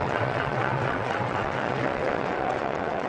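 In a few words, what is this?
crowd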